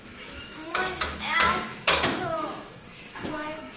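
A young girl's voice: a few short, loud vocal outbursts about a second and two seconds in, with laughter, then quieter voice near the end.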